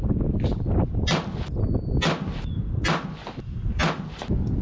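Four gunshots about a second apart, each with a short echo, over a steady low wind rumble on the microphone.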